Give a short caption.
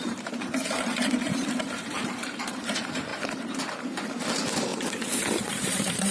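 Wire-mesh bird trap being handled.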